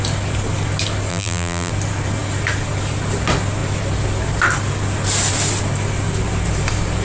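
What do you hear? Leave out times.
Duck eggshells being tapped and cracked open with scissor blades over a plastic bowl: scattered sharp clicks and small cracks.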